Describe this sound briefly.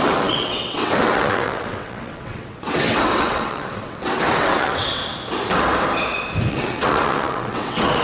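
Squash rally.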